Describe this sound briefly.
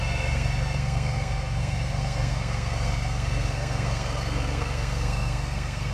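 Remote-controlled mower's engine running steadily as it cuts tall grass on a slope, with a faint higher whine that rises and falls now and then.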